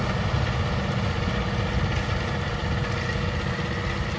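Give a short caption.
John Deere tractor engine running steadily.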